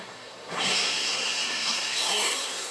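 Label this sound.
woodworking tool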